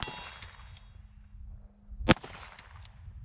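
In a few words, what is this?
revolver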